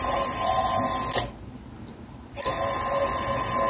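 Small N20 gearmotor of a 3D-printed cam point motor whirring quietly as it throws the model railway point, twice. The first run of about a second and a half stops with a sharp click. The second starts about a second later and stops with another click at the end. Each run turns the cam half a turn until its microswitch cuts the motor.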